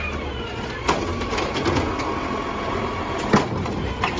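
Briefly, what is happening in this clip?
Natural-gas automated side-loader garbage truck working its route: the engine runs steadily while the hydraulic arm grabs, lifts and dumps carts.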